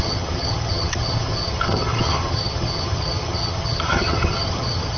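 A cricket chirping steadily in the background, about four short high chirps a second, with a single sharp click about a second in.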